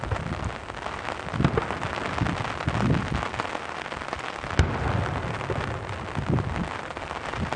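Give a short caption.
Daytime aerial fireworks: a dense, rain-like crackle from crackling-star effects.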